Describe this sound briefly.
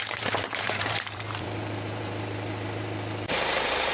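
Car engine idling steadily while a tyre rolls over hard plastic toy robots and crushes them.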